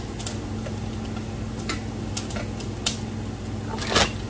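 Scattered crinkles and clicks of a large plastic zip-top bag being handled, the loudest rustle about four seconds in, over a steady low hum.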